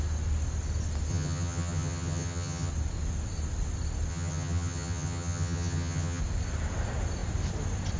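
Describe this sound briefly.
Steady high-pitched chorus of insects over a constant low rumble.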